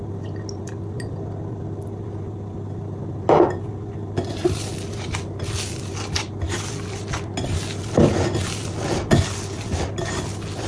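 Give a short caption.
Hands working soft yeast dough in a glass bowl over a steady low hum.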